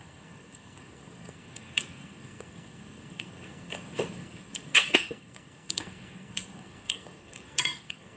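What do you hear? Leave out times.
Eating with the hands at a table.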